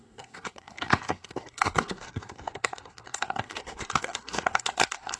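Clear plastic blister pack crackling and clicking irregularly as fingers bend and pry it open to free a die-cast toy car.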